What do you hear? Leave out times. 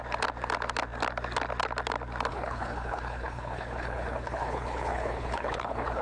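Sea washing against the rocks under a steady low rumble.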